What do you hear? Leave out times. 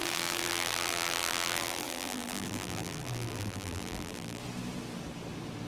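Turbocharged VW VR6 six-cylinder on a Dynojet chassis dynamometer making a full-throttle power run.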